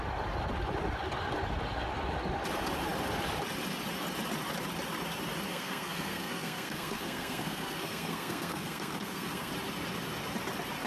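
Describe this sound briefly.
7¼-inch gauge miniature locomotive, a model of the Midland Railway E class shunter, running along the track with a steady running noise and frequent irregular clicks of the wheels on the rails.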